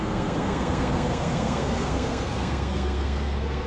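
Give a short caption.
Twin-engine jet airliner flying low overhead.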